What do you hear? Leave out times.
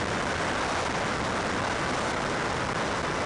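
Steady rushing noise with a few faint, steady whining tones, carried on the audio channel of a 5.8 GHz FPV video link.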